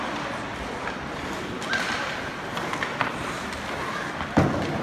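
Rink noise during a youth ice hockey game, with a few light knocks and one sharp thud near the end.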